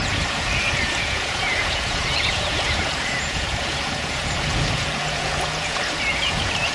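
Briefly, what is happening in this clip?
Shallow river water running steadily over gravel, with scattered short high chirps above it. A few low rumbles rise out of it.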